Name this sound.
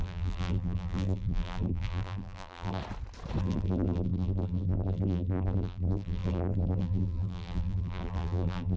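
footsteps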